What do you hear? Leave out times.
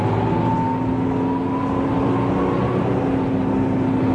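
A 1994 TMC RTS transit bus under way, its Detroit Diesel Series 50 four-cylinder diesel running steadily with a whine from the drivetrain that rises slowly as the bus gathers speed.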